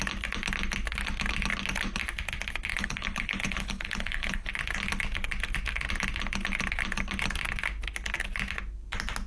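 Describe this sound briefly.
Typing on an Ajazz AK820 Pro mechanical keyboard with stock Ajazz Gift linear switches and OEM-profile PBT keycaps, fully foamed.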